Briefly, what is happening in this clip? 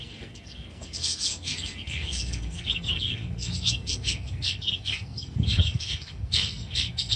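Canaries singing: a continuous stream of fast, high twittering trills and chirps.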